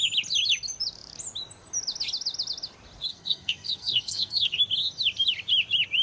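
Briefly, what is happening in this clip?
Small finches chirping and twittering rapidly, many short high calls and trills overlapping.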